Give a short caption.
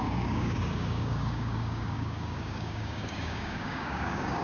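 Two cars driving past on the street one after the other, each passing swelling and fading with tyre and engine noise.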